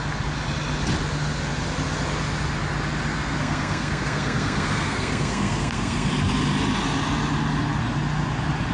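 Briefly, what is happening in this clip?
A vehicle engine running with a steady low hum.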